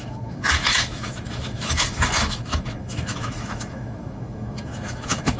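Light plastic clicks and taps from handling an Axial SCX24 1/24-scale RC crawler as its body shell is set onto the chassis: a few sharp clicks about a second in and around two seconds, with faint rubbing between and a short run of clicks near the end.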